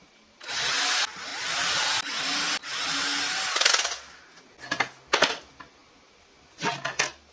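Cordless drill with a twist bit boring a hole through a thin wooden board, running for about three seconds with a few brief breaks. Afterwards come two short clusters of knocks and rustles.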